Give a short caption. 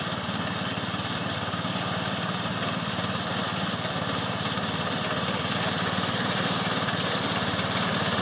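Small engine of a walk-behind grass-cutting mini tractor running steadily as it mows, growing gradually louder as the machine comes closer.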